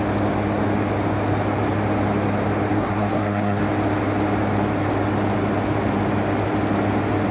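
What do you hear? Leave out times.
Class 45 diesel-electric locomotive's Sulzer 12LDA28-B twin-bank diesel engine idling steadily, heard close alongside its engine-room grilles: an even, low drone that does not rise or fall.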